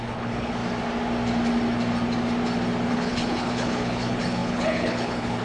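Steady low machine hum holding a few pitches, over a background of noise.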